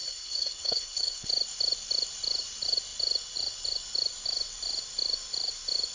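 Crickets chirping in an even rhythm, about three chirps a second.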